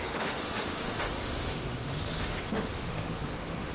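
Radio-controlled cars running on an off-road track: a faint steady motor whir with a brief rising whine a little past halfway, and a few light clicks.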